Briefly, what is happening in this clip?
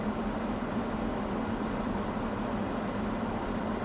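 Steady in-cabin driving noise of a Daihatsu Rocky 4WD on a packed-snow road: tyre and road noise mixed with a low drone from the 1.0-litre turbo three-cylinder engine, unchanging throughout.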